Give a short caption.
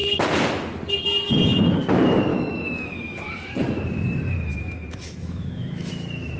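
Firecrackers going off.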